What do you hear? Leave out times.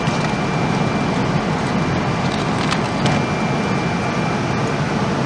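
Steady in-flight cabin noise of a Boeing 777-200ER, an even hiss with a faint high steady whine and a few light clicks.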